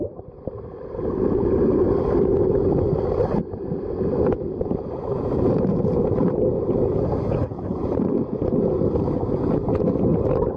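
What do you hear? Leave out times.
River water heard through a camera held underwater: a muffled, steady rushing and gurgling of the current, with many small clicks and bubbles.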